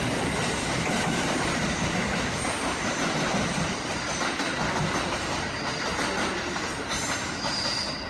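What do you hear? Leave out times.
JR E217-series electric train pulling out and accelerating past the platform.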